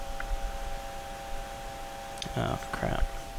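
A steady faint electrical whine with a few light clicks, and two brief mumbled vocal sounds from a person about two to two and a half seconds in.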